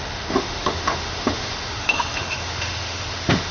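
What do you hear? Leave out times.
Scattered metal clinks and knocks from a steel C-frame ball joint press and its adapter cups being fitted around an upper ball joint.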